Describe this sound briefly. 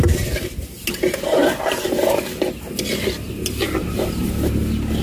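Long metal spatula stirring a thick curry in a steel kadai, scraping the pan and knocking against its side in scattered clinks.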